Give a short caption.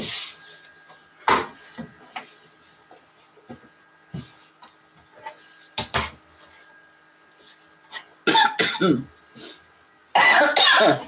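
Soft rustles and light knocks of fabric being folded and laid on a cutting table.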